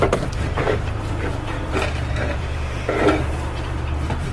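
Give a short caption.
Kitchen knife slicing through a slab of raw bacon on a cutting board.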